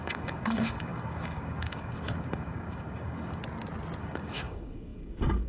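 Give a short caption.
Stunt scooter wheels rolling on rough asphalt, a steady rolling noise with rattling and sharp clacks of the deck and wheels.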